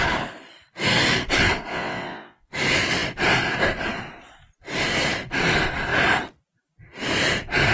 Female Heavy Breathing - In Pain
A recording of a woman breathing hard, as if she is in a great deal of pain.